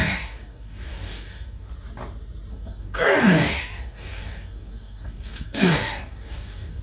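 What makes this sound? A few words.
grunting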